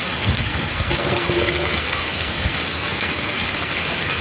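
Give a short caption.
Strong wind blowing through foliage, a steady hiss with occasional low buffeting on the microphone.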